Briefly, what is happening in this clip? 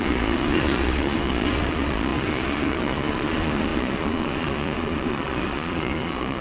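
Metro train of 81-717.5M cars arriving at a station platform.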